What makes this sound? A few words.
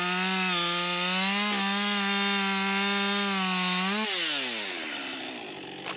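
chainsaw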